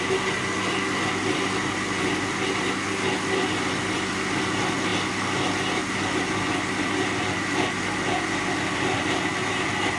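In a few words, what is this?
blender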